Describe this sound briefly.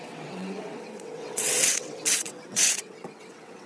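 Corded electric impact wrench hammering in several short bursts on the bolts of a truck differential carrier.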